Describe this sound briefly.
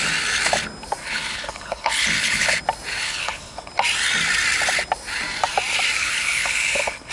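Losi micro rock crawler's small electric motor and gearbox whining as the little truck drives, coming and going in stop-start bursts with a wavering pitch and sharp clicks in between.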